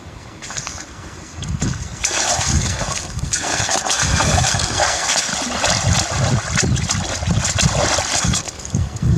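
Loud, irregular splashing in shallow river water as a duck is plunged and worked in it by hand, starting about two seconds in and dying down just before the end.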